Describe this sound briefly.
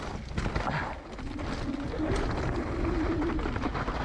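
Mountain bike descending a downhill trail at speed: wind buffeting the microphone with a heavy low rumble, and sharp rattles and knocks as the bike hits bumps.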